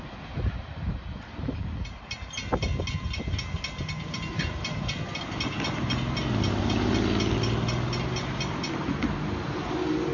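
Railroad grade-crossing bell ringing steadily over the low rumble of a freight train moving away. It stops near the end, while cars drive over the crossing, their engines rising in pitch as they pull away.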